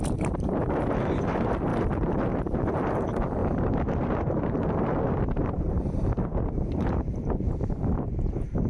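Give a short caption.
Wind buffeting the microphone, with water sloshing and splashing as handfuls of clams are swished and rinsed in shallow sea water.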